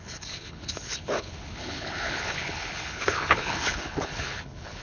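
A page of a paper picture book being turned: soft rustling and sliding of paper, with a few light clicks of handling, lasting about four seconds.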